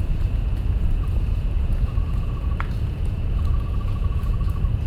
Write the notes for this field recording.
in the park, Sony PCM D50 + Soundman OKM II